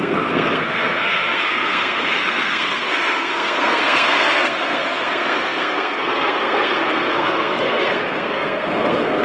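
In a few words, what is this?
jet aircraft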